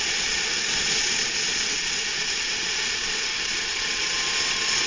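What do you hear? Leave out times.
Rental kart's engine running at racing speed, heard from a camera mounted on the kart itself, a steady mechanical drone whose pitch drifts slowly up and down through the corners.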